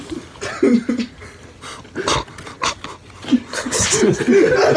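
Young men laughing and chuckling, quietly at first and louder near the end, with a few short clicks of baseball cards being handled.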